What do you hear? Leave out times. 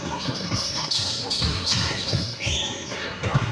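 A basketball bouncing on a gym court during play, under steady overlapping chatter and calls from spectators and players in a large, reverberant hall.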